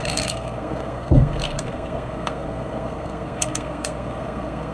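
Metal pliers clicking and ticking against a PL-259 coax connector's shell as it is screwed farther down onto the cable, with one louder knock about a second in and a few faint ticks later.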